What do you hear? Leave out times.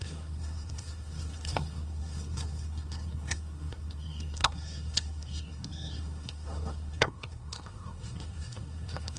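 Scattered metal clicks and clinks of a screwdriver and small screws as the housing of a Mercury 3.3 hp two-stroke outboard is taken apart, with a few sharper knocks, over a steady low hum.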